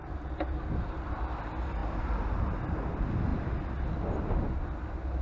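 Wind noise on a bicycle-mounted camera's microphone while riding, with road and traffic noise underneath.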